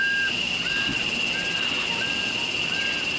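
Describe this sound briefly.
Tropical forest ambience: a steady high-pitched insect drone runs throughout.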